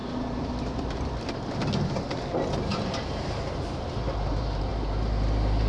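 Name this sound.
truck engine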